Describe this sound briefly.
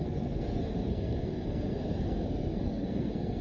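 Steady wind rush from the airflow over the camera microphone of a hang glider in gliding flight, with faint thin high tones held steady above it.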